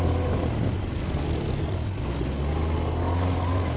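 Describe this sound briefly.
ATV (quad bike) engines running on a dirt trail, a steady low engine drone that swells and eases with the throttle.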